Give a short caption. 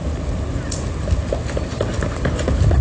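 Running footsteps in athletic shoes on pavement and concrete steps.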